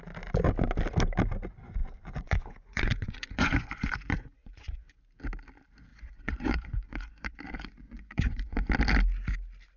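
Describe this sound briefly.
Muffled, irregular sloshing and knocking of water against a GoPro camera's waterproof housing held under the ice, with sharp thumps scattered through.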